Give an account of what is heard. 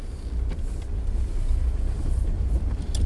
Sound effects > Vehicles
100525 2240 ermesinde carro tascamdr-40x 001
Sunday, May 11th Around 6:20 pm In Ermesinde Car (fx-v) Tascam dr-40x recorder Recorded outdoors, close to the sound source 100525_2240_ermesinde_carro_tascamdr-40x_01
car, driving, vehicle